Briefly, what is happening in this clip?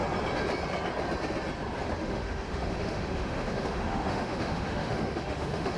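Diesel freight locomotive blowing its air horn at a grade crossing: a long blast, a short one.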